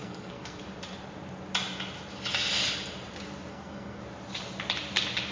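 Handling noise from cables and a plastic surface-mount wall socket box: a few small clicks and a brief scraping rustle about halfway through, over a steady low hum.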